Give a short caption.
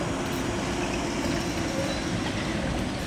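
City trams running through a junction on curved track: steady wheel and motor rumble with scattered clicks.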